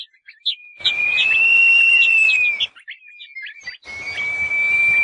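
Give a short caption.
Crested partridge (roul-roul) calling.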